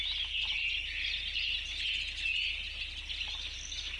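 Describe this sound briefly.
Many wild birds singing and calling together, overlapping chirps and songs.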